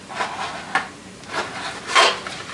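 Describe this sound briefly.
Cardboard packaging being handled: the box's cardboard inserts rub and scrape against the box as they are lifted out, in a series of short rustles.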